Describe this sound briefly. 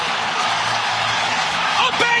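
Stadium crowd noise from a televised soccer match: a steady crowd din with individual voices rising and falling above it, and a broadcast commentator speaking at times.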